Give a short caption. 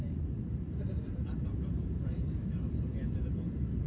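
Steady low roar of an Airbus A350 cabin during climb-out after take-off, the engine and airflow noise heard from a passenger seat, with faint voices in the background.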